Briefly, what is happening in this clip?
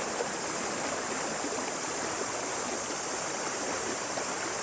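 Shallow river rushing over a rocky riffle, a steady even babble of water. Over it, a constant high-pitched drone of summer cicadas.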